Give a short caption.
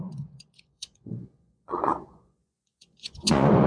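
Gunshots from other shooters on the firing line: about eight loud bangs at irregular intervals, each with a short echoing tail.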